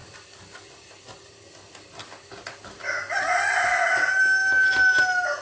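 A loud, drawn-out call beginning about three seconds in, rough at first and then held as one steady note for over a second, dipping slightly just before it stops.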